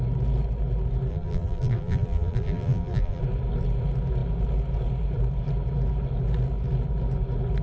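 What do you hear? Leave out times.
Steady low rumble of wind buffeting and road noise on a handlebar-mounted action camera's microphone as a road bike rolls along at about 22 mph, with a few faint clicks.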